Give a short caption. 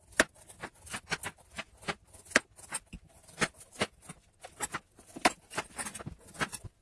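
Kitchen knife peeling and cutting a pumpkin on a plastic cutting board: irregular knocks of the blade on the board, with a couple of longer stretches of rasping as the blade saws through the rind and flesh.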